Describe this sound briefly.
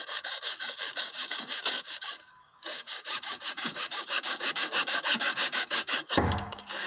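Hacksaw blade cutting through a white plastic water pipe in quick back-and-forth strokes.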